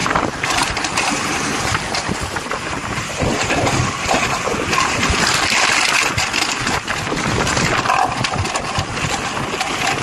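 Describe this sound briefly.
Motorcycle riding noise: the engine running under way, with wind rushing and buffeting over the microphone in uneven gusts.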